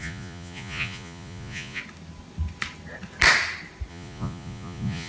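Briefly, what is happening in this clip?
Scattered light clicks and taps on a hard tiled floor.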